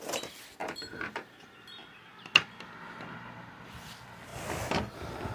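Light clicks and knocks of a black plastic corner mounting bracket being handled and fitted onto a solar panel's aluminium frame, with one sharp click about two and a half seconds in.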